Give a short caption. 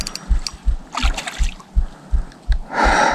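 An angler breathing hard while fighting a hooked trout on a spinning rod.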